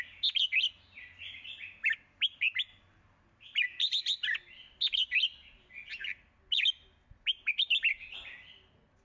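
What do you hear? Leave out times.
A red-whiskered bulbul singing.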